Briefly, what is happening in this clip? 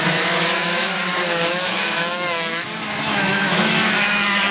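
Several 125cc underbone racing motorcycles at full throttle, overlapping engine notes rising and falling in pitch as they accelerate, shift and pass through corners.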